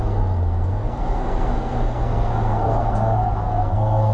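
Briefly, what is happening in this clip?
Renault Twingo sprint car's engine heard from inside the caged cabin under hard acceleration. Its pitch climbs in several long pulls and falls back sharply between them as the driver lifts and changes gear.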